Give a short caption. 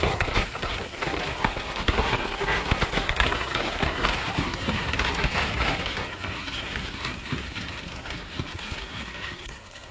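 A team of horses galloping while pulling a stagecoach.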